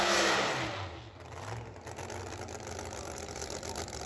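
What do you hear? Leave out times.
Drag racing car engines at high revs.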